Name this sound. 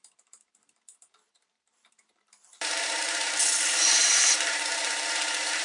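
belt sander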